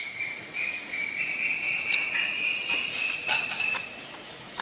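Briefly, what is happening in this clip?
Light scattered clicks and taps, as of a spoon working soft batter on a banana leaf.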